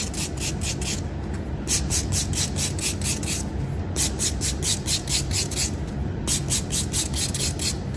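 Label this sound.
nail file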